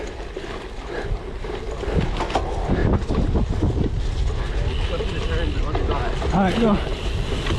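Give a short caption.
A cyclocross bike ridden at race pace: wind buffeting the camera microphone over the rattle and knock of the bike and its tyres as it runs from a paved path onto bumpy grass.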